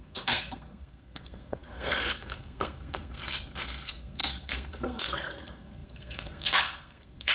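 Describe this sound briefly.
Close-miked chewing and mouth sounds of eating boiled snow crab meat, broken by sharp snaps and cracks as the crab leg shells are broken apart by hand.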